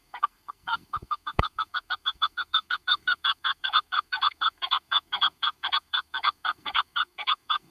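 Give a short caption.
Chukar partridge calling.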